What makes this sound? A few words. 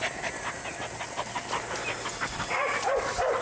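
dog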